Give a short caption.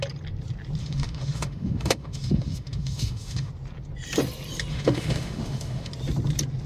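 Car driving slowly over a rough dirt and gravel track, heard from inside the cabin. There is a steady low rumble of engine and tyres, with frequent small rattles and knocks as the car jolts over the bumps.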